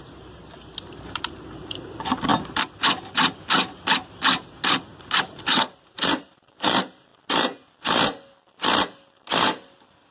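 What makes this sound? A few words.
impact driver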